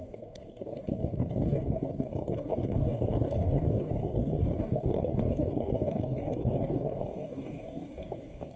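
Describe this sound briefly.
A scuba diver's breathing heard underwater.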